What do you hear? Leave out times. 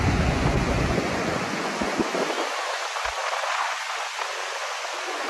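Steady roar of Niagara Falls' falling water.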